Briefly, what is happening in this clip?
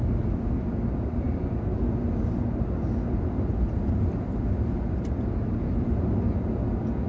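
Steady in-cabin road noise of a Hyundai Venue cruising on an expressway: an even low rumble of tyres, wind and engine.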